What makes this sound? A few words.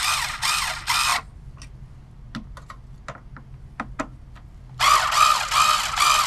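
electric screwdriver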